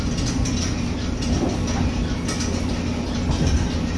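Cabin of a Seoul Subway Line 4 electric train slowing to a stop at a station: a steady low rumble and hum with faint scattered clicks, and no motor whine.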